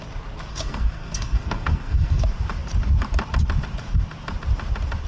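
Wet aircrete slurry sliding and plopping out of a tipped mixing tub into a steel 5-gallon bucket, with irregular dull thuds and sharp knocks, loudest in the middle; it stops abruptly near the end.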